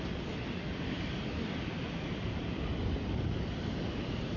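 Airbus A320's CFM56 turbofan engines: a steady jet rumble and hiss as the airliner rolls along the runway.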